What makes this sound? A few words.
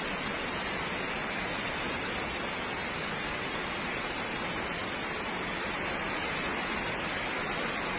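waterfall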